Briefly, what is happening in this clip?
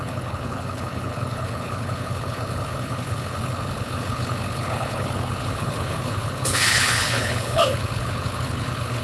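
Lead CSX SD40-3 diesel locomotive sounding its air horn in two long blasts, the opening of a grade-crossing signal, over the steady low rumble of the approaching locomotives' engines.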